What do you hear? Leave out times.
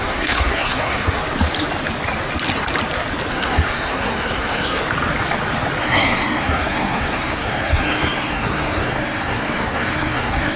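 Outdoor ambience.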